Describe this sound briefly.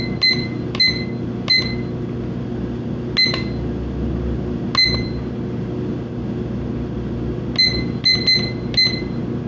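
Key-press beeps from a La Crosse Technology W88723V2 alarm clock, one short high beep for each press of its setting buttons as the month and date are stepped forward.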